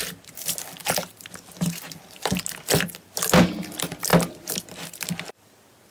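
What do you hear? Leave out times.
Slime being squeezed and kneaded by hand, giving many quick sticky pops and crackles in uneven runs, with two short silent breaks.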